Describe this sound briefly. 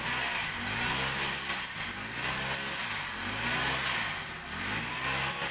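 Petrol brush cutter (grass trimmer) running while cutting grass.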